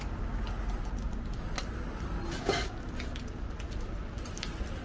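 Metal spatula clicking and scraping on a steel flat-top griddle while ham slices fry, with one louder clank about two and a half seconds in, over a steady low rumble.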